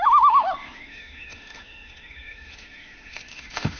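Birds calling: a loud warbling call in the first second, then faint high chirping, with a few short clicks near the end.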